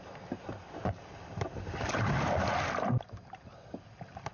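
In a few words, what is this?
water splashing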